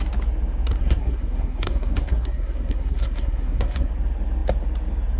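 Computer keyboard keystrokes: a file name being typed, irregular key clicks a few a second, over a steady low hum.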